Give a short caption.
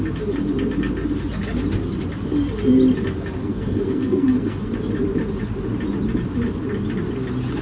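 Racing pigeons cooing in their loft, many low overlapping coos running on without pause, with a few sharp knocks now and then.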